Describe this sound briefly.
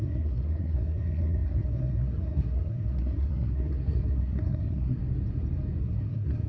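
Boeing 787-8 jet airliner heard from inside the cabin.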